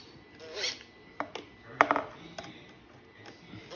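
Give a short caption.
Cordless drill-driver backing screws out of a plastic leg joint in short trigger bursts, the motor whine rising and falling in pitch with each squeeze and release. Several brief spurts and clicks come first.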